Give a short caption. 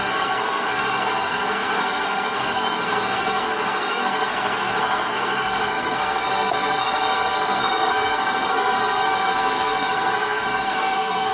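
Electric stand mixer running at a steady speed, its motor giving an even whine while it beats chocolate cake batter. A couple of light knocks, the sharpest late on.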